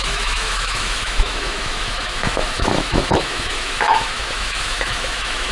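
Diced carrots, capsicum and sweet corn frying in oil in a pan, a steady soft sizzle. Over it come a few light clicks and knocks as spice jars and a lid are handled, one a brief clink about four seconds in.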